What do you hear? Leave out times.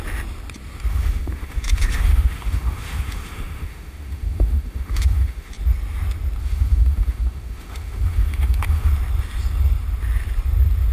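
Wind buffeting a GoPro's microphone during a run down a ski slope: a constant low rumble.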